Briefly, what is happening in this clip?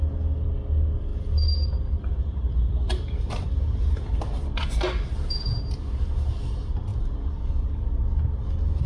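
Glued back cover of a Samsung S20 Ultra being pried off the frame.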